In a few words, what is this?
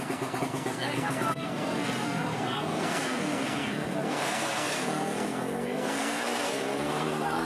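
motorcycle engine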